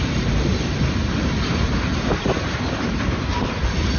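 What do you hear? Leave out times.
Freight train's boxcars and tank car rolling past: a steady low rumble of steel wheels on the rails, with occasional clacks over rail joints and a few short high-pitched wheel squeaks.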